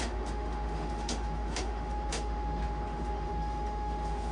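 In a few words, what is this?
machinery hum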